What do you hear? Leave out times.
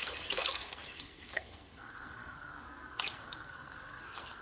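Cooking sounds in a pot.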